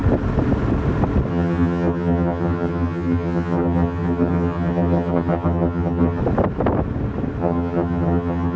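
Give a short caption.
Wind buffeting the microphone over the steady hum of a coaster ship's engine running under way.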